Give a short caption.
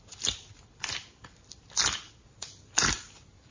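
A flexible plastic ice-cube-tray mold is bent and pressed as colored clay cubes are popped out of its cells one by one.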